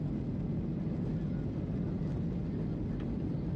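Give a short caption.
Steady cabin rumble of a Boeing 737-800 taxiing, its CFM56 engines at low thrust, mixed with tyre and airframe noise.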